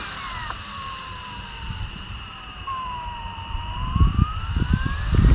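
Small RC helicopter's electric motor and rotor spinning up from the ground, the whine falling and then rising in pitch from about halfway. In the last two seconds rough low thumps and rumbling grow loud as the helicopter skids and tips over, which the pilot thinks comes from idling it up too quickly.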